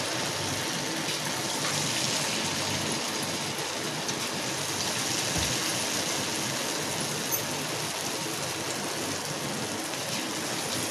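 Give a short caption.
Potato-onion pakoras deep-frying in hot oil in a kadhai: a steady sizzle and bubbling of the oil.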